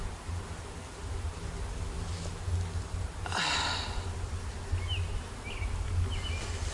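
Outdoor ambience with a steady low buzz, like a flying insect, over a low wind rumble on the microphone. A short rush of noise comes about three and a half seconds in, and a few faint high chirps follow near the end.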